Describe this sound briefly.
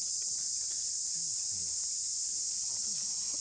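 Steady, high-pitched insect drone, unbroken and even in level throughout.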